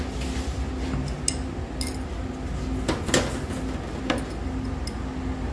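A few sharp clinks of tableware and glass, the loudest a little over three seconds in, over a steady low room hum.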